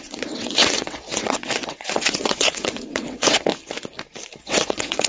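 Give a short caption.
Hands squeezing and kneading a nano tape ball filled with shaving foam and laundry starch: dense, irregular crackling and squishing of the foam, with the tape crinkling.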